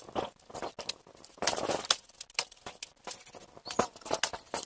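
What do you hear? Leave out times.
Rustling and soft knocks of bundled rice seedlings being picked up and dropped into a rope carrying net, in short irregular bursts with scattered clicks.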